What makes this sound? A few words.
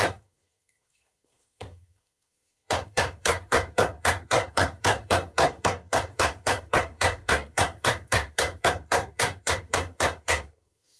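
hammer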